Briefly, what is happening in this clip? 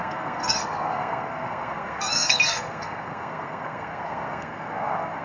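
Squeaky ball dog toy squeaking in short, high bursts as a husky chews it.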